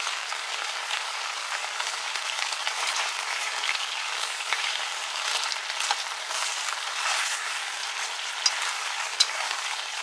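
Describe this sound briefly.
Chicken wings sizzling in a frying pan in a thin glaze of soy sauce, sake, sugar and honey.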